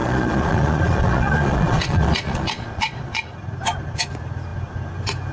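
A steel bar scraping moulding sand off a freshly cast iron truck brake drum during shake-out, with sand crumbling and sliding away. From about one and a half seconds in, the bar strikes the cast-iron drum about nine times, each a sharp clink that rings briefly.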